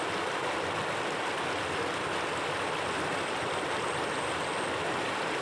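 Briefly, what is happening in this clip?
Small stream of water running steadily among rocks.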